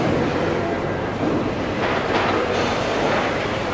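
Steady mechanical rumble with a constant low hum, the background noise of a large market hall.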